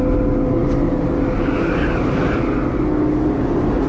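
Strong wind blowing across an exposed high-mountain ridge: a steady low rumble with a held low tone underneath, swelling briefly about halfway through.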